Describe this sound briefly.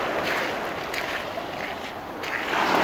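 Small waves breaking and washing up a pebbly beach.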